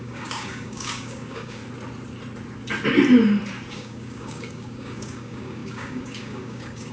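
Close-up eating sounds: wet chewing and smacking on fried chicken and dip-coated tortilla chips, with small clicks. About three seconds in comes a brief louder burst with a short pitched, voice-like sound.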